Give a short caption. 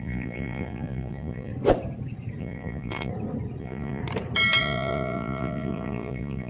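A gill net being hauled by hand over the side of a small wooden boat: light water sloshing and a few sharp knocks against the boat.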